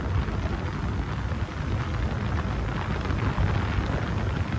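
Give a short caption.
Wind rushing over the microphone of a Bajaj Pulsar 220 motorcycle at highway speed, with the engine running steadily underneath.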